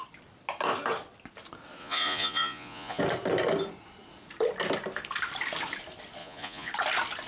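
Washing up by hand: dishes and cutlery clinking and knocking against each other and the sink in washing-up water, with light splashing, in irregular bursts.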